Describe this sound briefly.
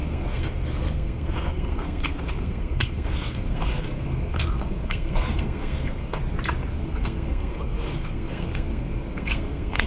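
Close-up chewing and mouth sounds of a person eating rice by hand: irregular wet smacks and clicks as he chews, over a steady low background hum.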